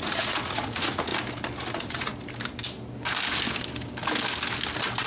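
Hands tossing oiled, chopped vegetables in a foil-lined aluminium pan: irregular crinkling of aluminium foil and squishing of the vegetables, easing off briefly about halfway through.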